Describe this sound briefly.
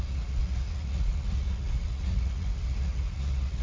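Ford Torino's engine idling steadily with a low, even hum. Its exhaust still leaks somewhat, described as better but not great.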